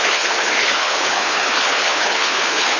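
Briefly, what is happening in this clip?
Shallow stream water running over a rock bed: a steady, even hiss that does not change.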